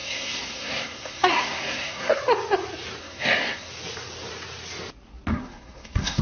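A dog tussling with a person over a cloth tug toy on a wooden floor: scuffling, with a few short vocal sounds in the first three seconds. Near the end, a few low thuds.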